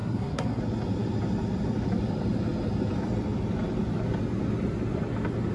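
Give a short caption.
Hoover condenser tumble dryer running: a steady hum and rumble from its motor and turning drum.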